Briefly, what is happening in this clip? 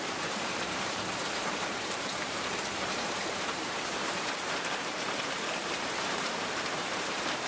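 Heavy summer downpour pouring steadily onto puddles, paving and foliage, a dense hiss of rain.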